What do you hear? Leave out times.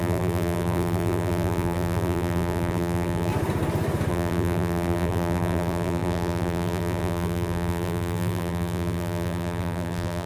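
Small single-cylinder petrol engine running steadily as it drives a belt-driven grass chopper, with no grass being fed.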